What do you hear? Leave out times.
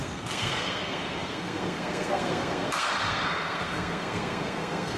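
Basketball game in play on an indoor court: the ball bouncing as it is dribbled, with short high squeaks of sneakers on the floor, in a large echoing hall.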